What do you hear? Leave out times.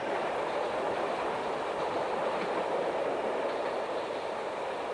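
Train running on rails with a steady rumble.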